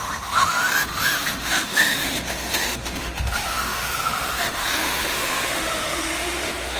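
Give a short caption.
Traxxas X-Maxx RC monster truck's brushless electric motor and drivetrain whining, the pitch rising and falling with the throttle as the truck speeds off down the road.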